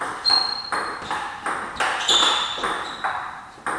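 Table tennis rally: the ball clicking off the bats and the table in quick alternation, about two hits a second, each with a short ringing ping.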